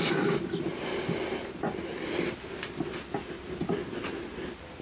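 Light metal clicks and scrapes as a KAMAZ transfer-case differential spider gear is slid onto its pin and turned by hand, trial-fitting it in freshly reamed bushings; a handful of scattered taps.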